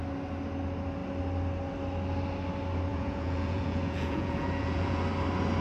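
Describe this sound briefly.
Trains moving through a railway station.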